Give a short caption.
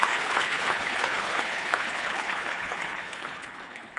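Audience clapping.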